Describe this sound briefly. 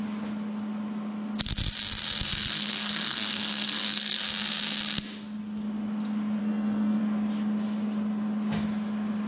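Stick welding on steel.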